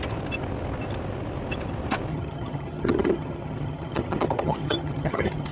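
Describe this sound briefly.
Scattered metal clicks and clinks as the tool post and tooling of a metal lathe are handled.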